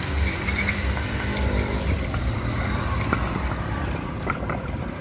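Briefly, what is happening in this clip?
Street traffic.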